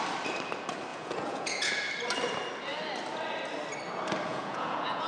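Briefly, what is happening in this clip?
Badminton rally: rackets striking the shuttlecock in a string of sharp smacks, with short high squeaks of court shoes on the mat and voices in the background.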